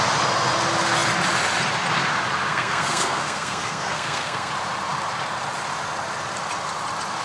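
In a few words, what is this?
SUV engine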